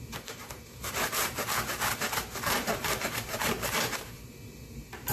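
Kitchen knife sawing through a roll of paper towels in quick back-and-forth strokes for about three seconds, then a short, louder rustle of paper near the end.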